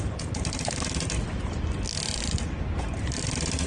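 Fast, even ratchet-like mechanical clicking for about a second and a half, then two short bursts of high hiss, over a steady low rumble.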